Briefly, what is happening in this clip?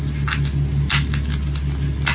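A homemade pop-it fidget toy of paper bubbles under clear plastic being pressed by hand.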